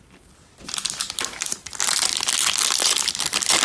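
Foil wrapper of a Donruss Optic basketball card pack crinkling as it is handled and torn open. The crinkling starts about half a second in and grows loud partway through.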